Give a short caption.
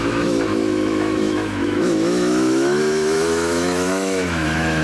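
Yamaha YZ250's two-stroke single-cylinder engine revving up and down again and again as the dirt bike is ridden on single track.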